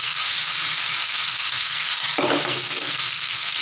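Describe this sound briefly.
Noodles and chopped vegetables sizzling in a frying pan while a steel slotted spoon stirs and scrapes through them in repeated strokes.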